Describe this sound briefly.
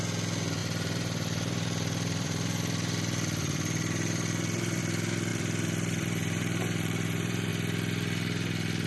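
Tracked stump grinder's engine running under load while its cutter wheel grinds out a golden cane palm stump in soil, with a broad grinding noise.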